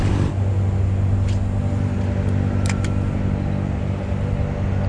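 A boat engine idling steadily with a low hum, with a few short, sharp clicks over it.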